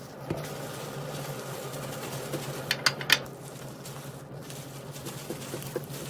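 Plastic-gloved hands handling and rolling gimbap on a wooden cutting board, with faint rustling, three quick sharp clicks about three seconds in, and a steady low hum underneath.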